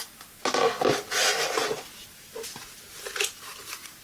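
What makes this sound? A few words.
plastic packaging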